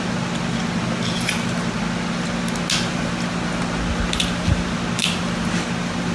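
Cooked crab shell cracked and snapped apart by hand: four or five short, sharp cracks about a second apart, over a steady low hum.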